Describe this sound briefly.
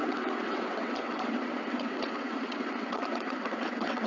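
HO scale model train running along the track: a steady whirring of the small motor and wheels on the rails.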